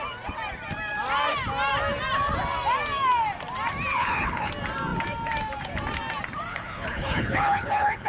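Several voices shouting and calling over one another during a soccer match, unintelligible, with a few short knocks mixed in.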